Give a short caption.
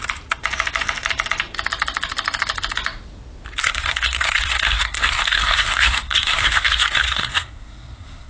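Fast typing on a stock Keychron Q4 60% mechanical keyboard with clicky Gateron G Pro Blue switches and Keychron OSA double-shot PBT keycaps: a dense stream of sharp key clicks.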